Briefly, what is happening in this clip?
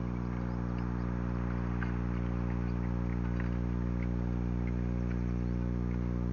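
A steady low hum that does not change, with faint, scattered chirps above it.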